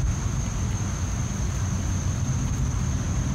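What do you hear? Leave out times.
Steady high-pitched insect chorus of a summer lawn, one unbroken shrill note.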